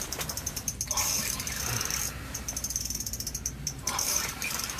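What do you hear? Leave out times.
Spinning reel cranked hard, its gears clicking in a fast run with a couple of brief pauses, as line is reeled in against the pull of a big lake trout on a bent ice rod.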